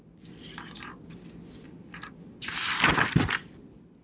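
A paper worksheet being turned over on a desk: light rustling, then a louder crinkle of the sheet about three seconds in, with two sharp taps close together.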